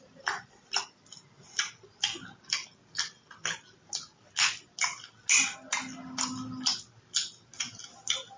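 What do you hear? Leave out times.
Close-miked chewing of rice and fish curry: a steady run of short wet mouth clicks and lip smacks, with a few longer, louder smacking bursts along the way.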